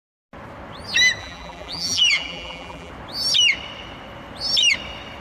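Budgerigars chirping: four loud, sharp calls about a second apart, each sweeping up and then down in pitch.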